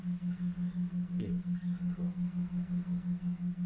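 A steady low hum tone pulsing rapidly and evenly, about eight times a second, with a few faint gliding calls above it about one and a half to two seconds in.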